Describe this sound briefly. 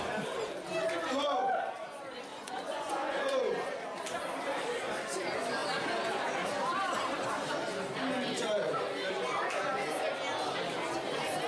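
Audience chatter: many people talking at once in a large hall, a steady murmur of overlapping voices.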